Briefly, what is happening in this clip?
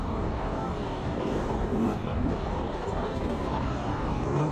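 Enduro motorcycle engine running hard off-road, its revs rising and falling continuously as the throttle is worked, over a steady rushing noise.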